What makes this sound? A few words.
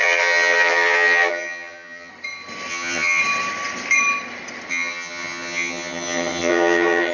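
train horn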